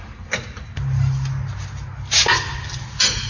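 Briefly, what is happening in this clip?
Light metallic ticks.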